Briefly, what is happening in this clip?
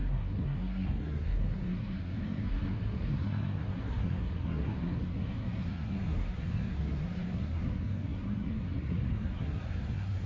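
Motorcycle on the move at a steady pace.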